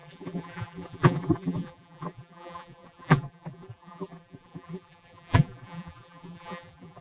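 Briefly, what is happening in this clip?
Punches landing on a hanging stack of car tyres used as a punching bag.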